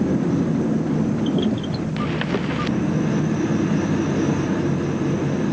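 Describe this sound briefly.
Car engine and road noise heard from inside the cabin while driving, a steady low rumble.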